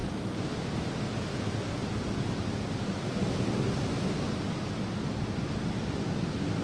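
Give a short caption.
Steady, even rush of water: light rain falling, with drops landing in a pool.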